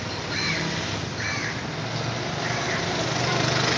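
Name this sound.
traffic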